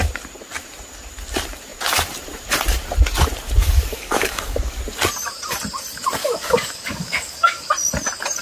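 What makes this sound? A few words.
farm animals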